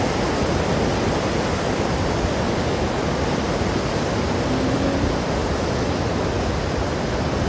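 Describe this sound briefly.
Niagara Falls: heavy water pouring, a loud, steady rush that never lets up.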